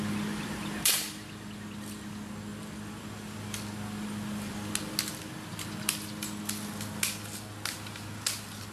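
A single sharp shot from a smoothbore gun about half a second in, over a steady low machine hum. Scattered faint ticks follow during the rest of the stretch.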